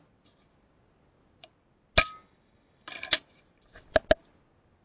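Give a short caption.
FX Impact M3 .22 PCP air rifle being fired and cycled.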